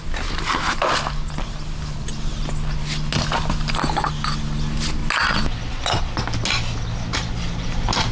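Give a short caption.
A long-handled hoe chopping and scraping through loose, clumpy soil, with footsteps on it: an irregular string of crunching strikes and scrapes.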